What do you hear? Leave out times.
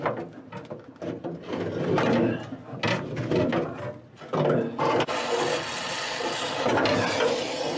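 Sheet steel patch panel being bent and pried with locking pliers: irregular metal clanks and scrapes.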